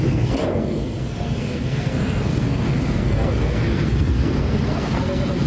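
Motorcycle engine of a motorcycle-and-sidecar tricycle running steadily, heard from inside the sidecar with road and wind noise.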